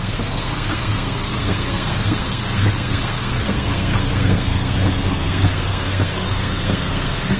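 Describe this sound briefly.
Pressure washer lance spraying water onto brick paving, a steady hiss with the machine's engine running underneath.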